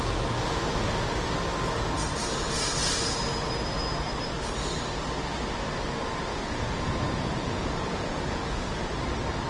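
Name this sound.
metro train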